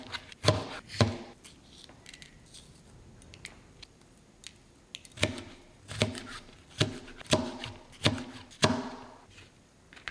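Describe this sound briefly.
Kitchen knife chopping food on a cutting board.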